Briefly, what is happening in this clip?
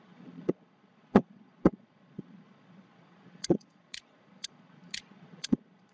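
Computer mouse clicking: a run of sharp, irregular clicks, some in quick pairs, over a faint low hum.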